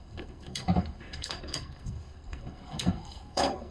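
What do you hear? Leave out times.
Irregular metallic clicks and clinks of a socket wrench and wheel bolts as a road wheel is bolted back onto the hub.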